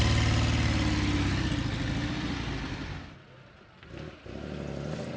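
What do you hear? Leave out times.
A sequence of sports-car engine sounds. A Lamborghini Huracán's V10 accelerates with a rising note.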